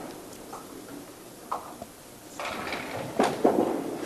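A candlepin bowler's delivery in a bowling alley: a few faint knocks, then a rising rush of movement and a sharp knock near the end as the small ball is released onto the wooden lane, over a low alley murmur.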